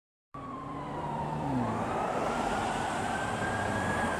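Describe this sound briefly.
Fire engine siren in a slow wail.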